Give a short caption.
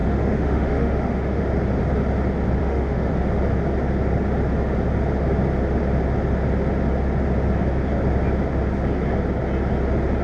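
Cessna 172's piston engine and propeller running steadily in flight, heard from inside the cabin.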